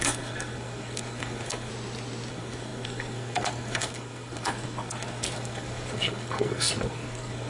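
Scattered sharp plastic clicks and rattles of network cables and RJ45 plugs being handled at the back of a rack of routers, the loudest click just after the start. A steady low hum runs underneath.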